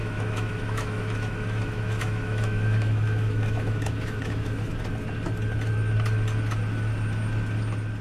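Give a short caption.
Tractor engine running steadily under way, heard from inside the cab, with a low even hum and light rattling clicks.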